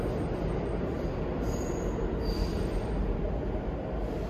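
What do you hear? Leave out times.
New York City subway train running through an underground station, its rumble steadily fading as it moves away.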